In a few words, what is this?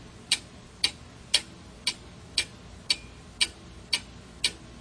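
clock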